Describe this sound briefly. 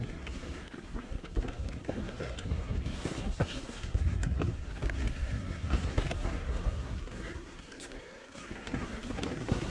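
Mountain bike ridden down a dirt singletrack: continuous tyre noise on the trail with frequent knocks and rattles from the bike over bumps and roots, and a low rumble on the microphone.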